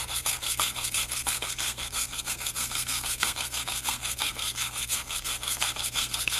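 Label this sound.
toothbrush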